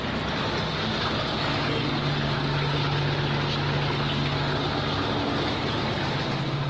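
Steady splashing of a small fountain jet falling into a terrace water tank, with a single sharp click just after the start and a low hum through the middle.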